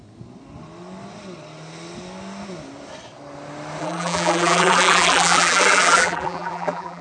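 Mercedes-AMG A45 (W176) with a Fi valvetronic cat-back exhaust, valves open, accelerating hard past at full throttle. Its 2.0-litre turbocharged four-cylinder climbs in pitch through the gears as it approaches, is loudest as it passes about five seconds in, then drops off sharply.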